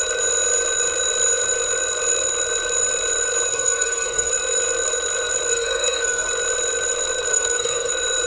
Sound effects > Objects / House appliances
ALRMClok-Blue Snowball Microphone, MCU Alarm Clock, Ringing, Classic Nicholas Judy TDC
A classic alarm clock ringing.
alarm, clock, ringing, Blue-brand, Blue-Snowball, classic